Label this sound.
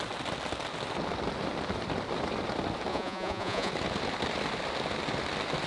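rain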